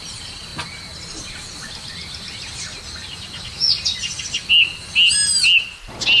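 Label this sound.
songbird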